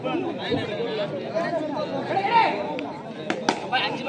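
Many overlapping voices of spectators and players chattering and calling out. There are two sharp knocks close together about three and a half seconds in.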